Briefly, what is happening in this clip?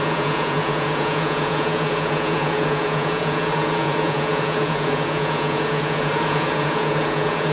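Electric stand mixer running steadily at high speed, a constant motor whine with a few fixed hum tones, whipping fruit purée with egg white for marshmallow.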